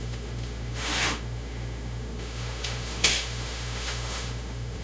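Three brief zip-like swishes of clothing about two seconds apart, the middle one the sharpest, over a steady low electrical hum.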